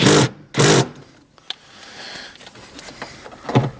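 A cordless power driver running a bolt in through a sheet-metal lockbox floor. It gives two short bursts about half a second apart at the start, then a click and another short burst near the end.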